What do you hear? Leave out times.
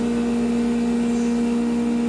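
Multicam 3000 Series CNC router running, its 10 HP spindle giving a loud, steady tone as it routes sheet panels, over a steady low rushing noise.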